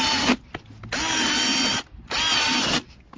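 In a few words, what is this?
drill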